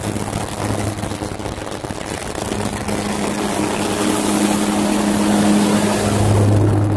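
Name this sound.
propeller aircraft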